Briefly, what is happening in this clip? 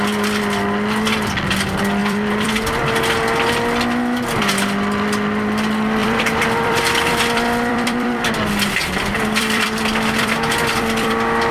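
Rally car's engine heard from inside the cabin, held at high revs at stage speed on gravel, its pitch dropping briefly and jumping back a few times at gear changes and lifts. Gravel patters against the underside.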